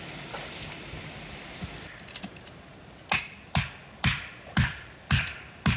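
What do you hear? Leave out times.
A hatchet's poll is striking an orange plastic felling wedge set in the saw cut of a standing pine, driving it in. There is one knock first.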